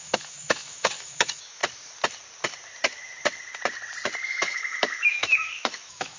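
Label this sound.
digging stick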